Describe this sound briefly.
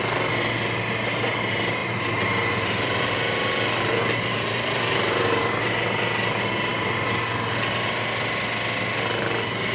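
Handheld electric massager running with a steady motor hum, held against the patient's back.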